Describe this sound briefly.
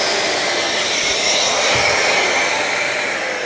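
DeWalt D26204K compact router running at full speed, routing a slot in a plywood board, with two brief dips in the sound.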